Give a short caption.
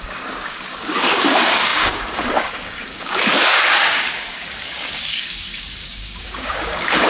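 Small waves from a calm sea lapping and washing over a pebble beach. There are about four swells.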